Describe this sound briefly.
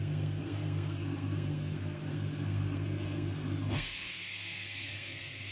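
Front-loading washing machine.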